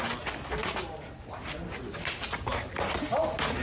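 Sharp knocks and clacks, several scattered through the moment, as two fighters exchange blows with short sticks, with a brief shouted exclamation near the end.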